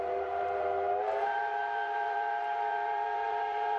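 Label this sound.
steam whistle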